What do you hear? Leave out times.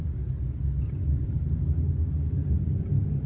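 Car driving, heard from inside the cabin.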